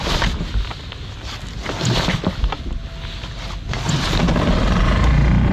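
Mercury 6 hp four-stroke outboard being pull-started cold on choke: two quick rips of the recoil starter cord, then the engine catches about four seconds in and settles into a steady, louder run.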